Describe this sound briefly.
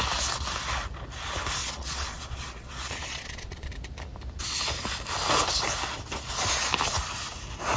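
Paper sticker sheets sliding and rubbing against each other as a handful is fanned and shuffled by hand: irregular rustling strokes.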